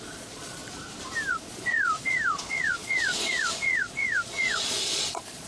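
Bắc Hà puppy whining: a run of eight short, high whines, each falling in pitch, at about three a second. A few sharp clicks follow near the end.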